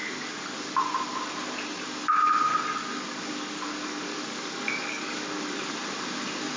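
Water drops falling from cave formations, plinking into pools: several sudden ringing pings a second or so apart, the loudest about two seconds in, over a faint steady hum.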